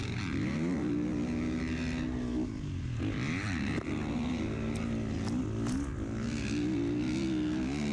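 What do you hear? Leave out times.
Dirt bike engine revving up and down through the gears.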